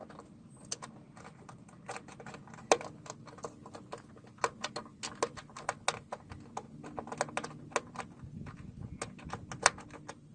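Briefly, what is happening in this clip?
Hand ratchet wrench clicking in short, irregular runs, with metal tools clinking, as bolts are run down.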